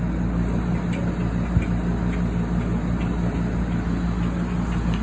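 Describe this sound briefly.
Steady hum of a room air conditioner, a low drone under an even hiss.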